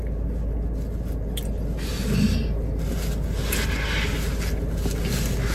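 Soft rustling and scraping of a paper towel as it is pulled from a roll and rubbed over skin to wipe off sauce, over a steady low hum.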